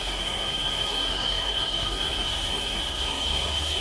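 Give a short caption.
Caterpillar wheel loader's diesel engine running while its backup alarm beeps steadily as it reverses away from the dirt pile.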